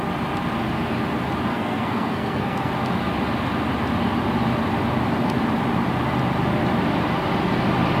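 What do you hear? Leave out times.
Union Pacific diesel locomotives leading a loaded coal train, their engines running with a steady hum that grows gradually louder as the train draws nearer.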